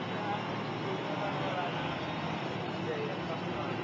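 Cabin noise inside a DAF SB220 bus with Optare Delta body under way: its rear-mounted diesel engine and road noise running steadily loud, with passengers' voices faintly through it.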